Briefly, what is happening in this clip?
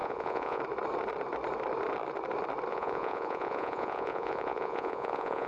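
Steady rushing noise of wind and rolling tyres, as heard from a camera riding on a racing bicycle, with no changes or distinct events.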